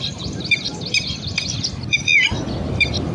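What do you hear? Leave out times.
Red-vented bulbul calling: short, sharp chirping notes in quick runs, repeated again and again.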